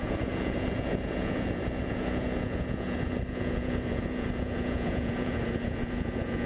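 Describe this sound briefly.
Kymco Quannon 125's single-cylinder four-stroke engine pulling hard at speed on the road.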